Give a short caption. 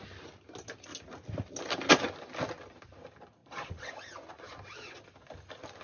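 Dress shirts and their dry-cleaner plastic wrap being handled.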